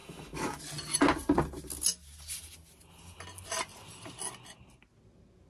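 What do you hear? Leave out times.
Clinks and knocks of a grinding wheel and a metal square being handled on a workbench.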